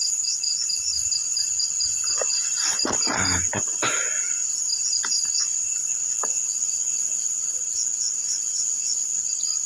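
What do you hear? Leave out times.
Crickets chirping at night.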